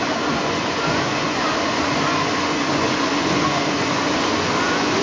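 Type 40 suspended monorail car rolling past as it pulls into the station, with a faint low hum in the middle, under a steady hiss and faint voices.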